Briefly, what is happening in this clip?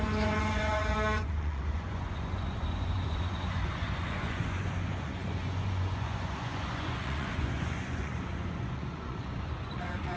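Heavy multi-axle dump trucks passing one after another, their diesel engines and tyres making a steady low drone.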